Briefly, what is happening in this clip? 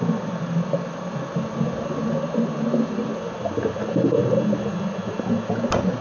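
Muffled, irregular underwater rumbling picked up through a camera's underwater housing during a shallow dive, rising and falling in surges.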